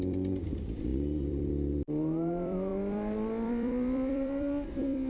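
Kawasaki Z900's inline-four engine accelerating, heard from the rider's seat: the engine note climbs steadily through a gear, dips briefly at a gear change near the end and holds steady after. The sound cuts out for an instant about two seconds in.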